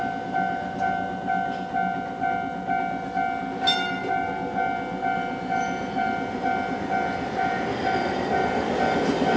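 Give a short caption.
Japanese level-crossing warning bell ringing its steady repeating "kan kan" ding.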